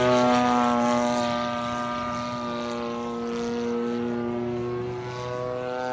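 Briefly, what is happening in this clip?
Model aircraft engine and propeller of a radio-controlled Fokker D8 biplane droning overhead in flight. The drone dips slightly in pitch and loudness mid-way.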